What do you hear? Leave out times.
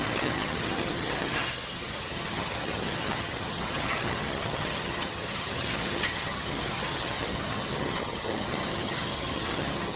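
Screw conveyor for sand and cement running, discharging material from its outlet spout: a steady, even rushing noise over a low electric hum.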